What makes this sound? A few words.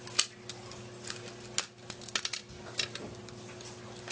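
plastic parts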